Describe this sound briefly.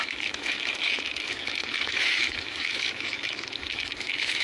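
Muddy water sloshing and splashing in short, irregular bouts as hands grope in a flooded crab hole and handle a mud crab, with a few sharp clicks.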